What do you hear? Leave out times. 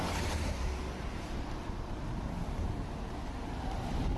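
City street traffic: a steady low engine rumble.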